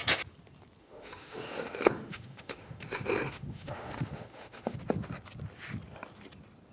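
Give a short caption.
Cordless angle grinder cutting a concrete paver.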